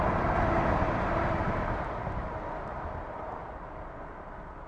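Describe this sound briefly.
A passing train.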